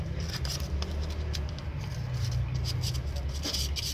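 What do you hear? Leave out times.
Fine sandpaper rubbed in short, irregular scratchy strokes over the contacts of a car fog-lamp switch, sanding off the dirt that kept the fog lamps from lighting. A steady low hum runs underneath.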